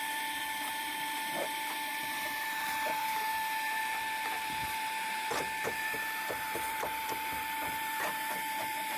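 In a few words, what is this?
hand tools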